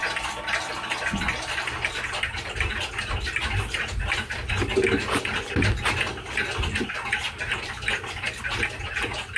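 Mechanical clocks ticking, with a hand handling a tambour mantel clock: a sharp click about five and a half seconds in and another near the end.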